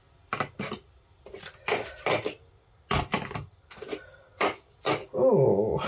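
A run of about ten sharp plastic clicks and taps as craft ink-pad cases are picked up and handled on the desk, with a brief hum from a voice near the end.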